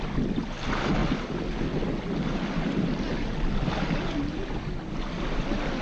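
Wind blowing on the microphone over the steady wash of small waves on a sandy shore.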